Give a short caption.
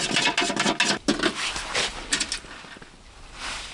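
Folding sheet-metal wood stove being unpacked and assembled.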